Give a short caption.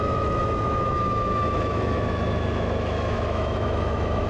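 CFMoto X8 EFI ATV's V-twin engine running while riding.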